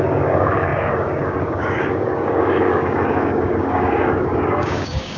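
Crows cawing in a run of repeated rough calls that stops abruptly about four and a half seconds in, leaving faint high bird chirps.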